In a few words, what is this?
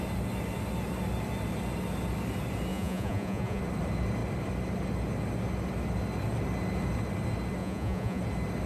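machinery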